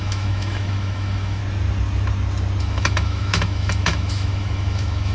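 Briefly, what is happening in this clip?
Light scattered clicks and taps of a small screwdriver and screws against a laptop's bottom panel.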